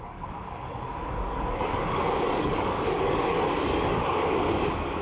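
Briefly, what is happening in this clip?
Level-crossing warning bell ringing in a quick repeating pattern while a Tsuyama Line diesel train approaches.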